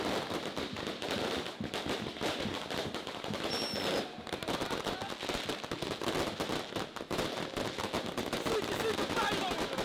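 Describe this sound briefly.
Firecrackers and aerial fireworks going off.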